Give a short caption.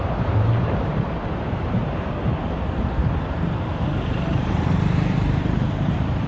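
Road traffic noise.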